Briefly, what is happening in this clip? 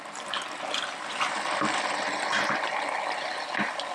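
Wooden spoon stirring thick, creamy artichoke risotto in a pan, a soft wet sound broken by about six short clicks. This is the parmesan being stirred in to finish the risotto (mantecatura).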